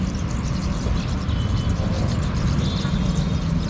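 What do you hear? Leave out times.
Steady road-traffic noise, a continuous low rumble with hiss above it.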